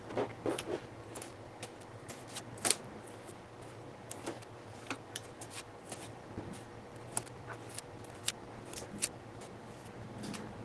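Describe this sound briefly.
Masking tape being handled and pressed down between the frets of a maple guitar fingerboard, masking it off for a fret dress: scattered small clicks and short papery rustles.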